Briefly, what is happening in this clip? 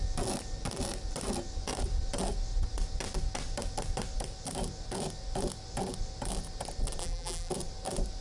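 Improvised arc welder powered by car batteries: the electrode is struck against a steel bracket, and the arc crackles and pops in rapid, irregular bursts.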